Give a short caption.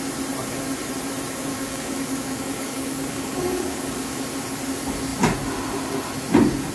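DMG Mori MillTap 700 tool changer at work: the 25-pocket tool magazine indexes round over a steady hum.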